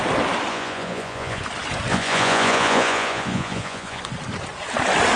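Small waves breaking and washing up on a pebbly shore, the surge swelling about every two and a half seconds.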